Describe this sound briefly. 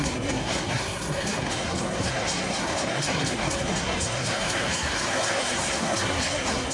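Griswold mechanical level-crossing bells ringing in a quick, even rhythm.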